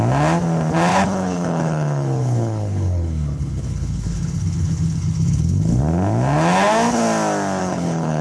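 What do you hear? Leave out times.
Honda Integra four-cylinder VTEC engines through loud exhausts, three cars in turn.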